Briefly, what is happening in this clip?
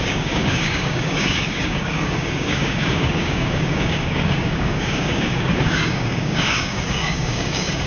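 Freight train of wagons rolling through the station, wheels clattering over rail joints and squealing.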